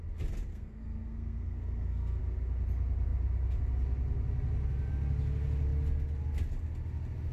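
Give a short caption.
Cabin noise inside an Alexander Dennis Enviro400 MMC double-decker bus running at motorway speed: a steady low rumble of engine, tyres and road.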